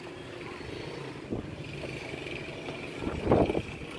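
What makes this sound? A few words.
tortoise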